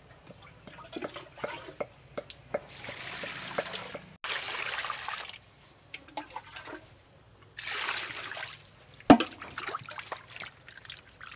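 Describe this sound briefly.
Raw chicken breasts being washed by hand in water in a large stainless steel bowl: water splashing and sloshing.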